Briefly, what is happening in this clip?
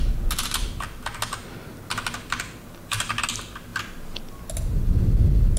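Typing on a computer keyboard.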